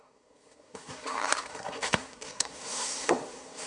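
Cardboard packaging and paper being handled on a table: rustling and scraping with a few sharp knocks, starting after a brief quiet second.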